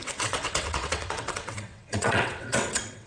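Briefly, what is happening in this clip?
Small clear plastic bag being opened and handled, its plastic crackling in rapid small clicks.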